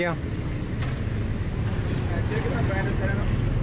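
Street traffic: a steady low rumble of motorcycle and other vehicle engines, with faint voices in the background.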